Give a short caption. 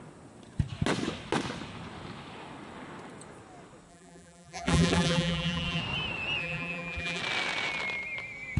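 Aerial firework shells bursting with sharp bangs and rumbling echoes.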